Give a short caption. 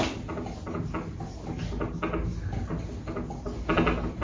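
Dry-erase marker writing on a whiteboard: a series of short scratchy strokes with pauses between them.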